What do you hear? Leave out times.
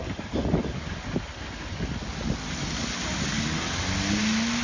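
Level-crossing warning bell ringing in rapid, even strokes over the low rumble of a passing freight train.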